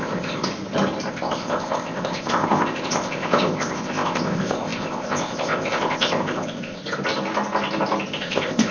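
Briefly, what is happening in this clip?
Kitchen tap running in a thin stream into a shallow tray of water, with scattered splashes and patters as a budgerigar bathes and flaps its wings in it.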